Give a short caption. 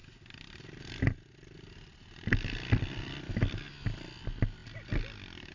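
Dirt bike engine running while riding a rough dirt trail, with dense rattling knocks as the bike jolts over bumps.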